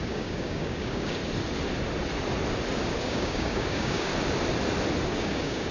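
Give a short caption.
Ocean surf washing onto a sandy beach, with wind buffeting the microphone: a steady rushing noise, heaviest in the low end.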